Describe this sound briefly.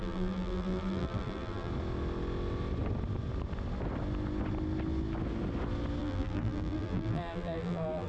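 Sport motorcycle's engine running as it is ridden, heard with wind on the microphone.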